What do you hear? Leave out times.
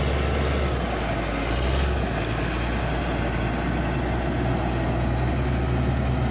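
Caterpillar D6G bulldozer's six-cylinder diesel engine running steadily under load while the blade pushes a heap of wet soil. A faint high whine comes and goes above the engine.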